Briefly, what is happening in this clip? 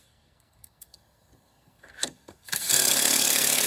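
Cordless impact driver driving the strut bolts back into a golf car's front strut.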